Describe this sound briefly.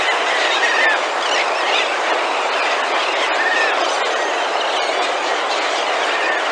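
A large flock of seabirds calling at once: many overlapping calls merge into a steady din, with a few single calls standing out here and there.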